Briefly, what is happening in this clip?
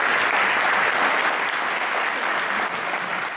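Large audience applauding steadily after a stage dance.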